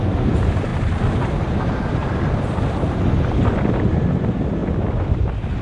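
Steady low buffeting of wind on a GoPro HERO5 Black's microphone from the airflow of paraglider flight.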